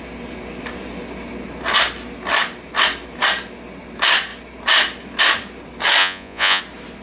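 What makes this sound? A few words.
plastic parts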